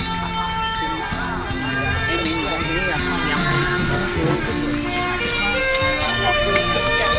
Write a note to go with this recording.
Walking in the park, Traffic sound, play basketball, fountain, Childrens play area, Saxophone show, Binaural recordings, Sony PCM D100+ Soundman OKM II